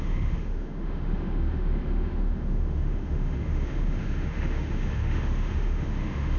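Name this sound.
truck engine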